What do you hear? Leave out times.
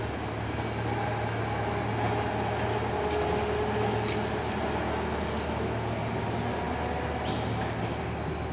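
City street ambience.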